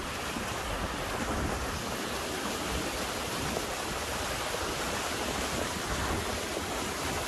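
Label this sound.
splashing water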